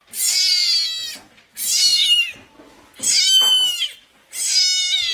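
A young grey-and-white kitten meowing four times in a row; each call is loud and high-pitched and lasts about a second.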